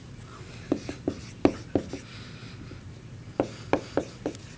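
Hand writing on a classroom board: a series of short taps and scratches from the pen or chalk, in two runs, about a second in and again past the middle.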